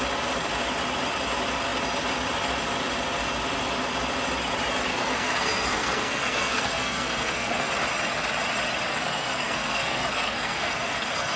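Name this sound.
screw machine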